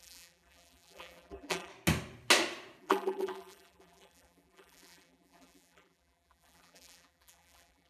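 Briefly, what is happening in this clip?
Handling noise at a top-loading washing machine.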